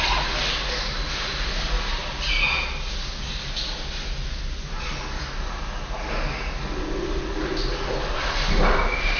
klanginstallation und toilettenalltag in der vw autostadt
soundmap:
social ambiences, topographic field recordings